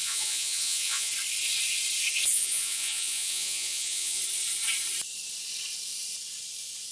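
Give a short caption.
Compressed-air paint spray gun hissing in long bursts as it sprays paint.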